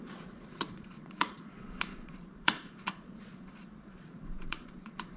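A small screwdriver backing out a tiny screw from the metal SSD shield of a laptop: a few light, irregular clicks of the driver tip in the screw head, with soft handling rustle in between.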